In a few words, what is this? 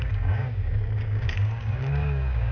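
jet ski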